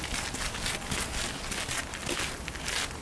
Lago di Poschiavo, Rundwanderung
Lago die Poschiavo, Weg neben Rhätischer Bahn, Weltkulturerbe